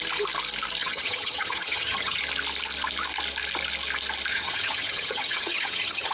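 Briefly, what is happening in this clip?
Water trickling steadily into a pond, a dense patter of small splashes and drips.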